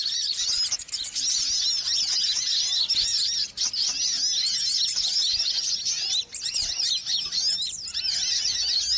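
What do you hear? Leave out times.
Sunbirds (Indonesian 'kolibri') chattering and trilling in a dense, unbroken, high-pitched stream of rapid calls, with many voices overlapping. It is a bird-lure playback recording meant to draw small birds in.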